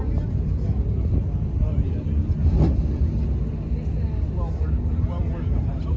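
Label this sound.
car engine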